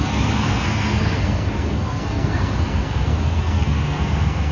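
Steady low rumble of outdoor background noise, strongest in the bass, with no distinct events.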